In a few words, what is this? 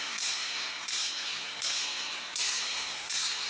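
knocking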